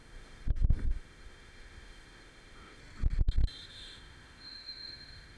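Suzuki Gixxer SF 250 single-cylinder motorcycle running at low speed, with two heavy, deep blasts of wind or handling on the microphone. Near the end a steady high-pitched beep sounds.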